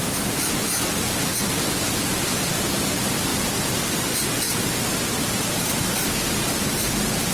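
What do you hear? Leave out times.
Wooden pencil sketching on drawing paper: faint, short strokes at an irregular pace, with pauses between them.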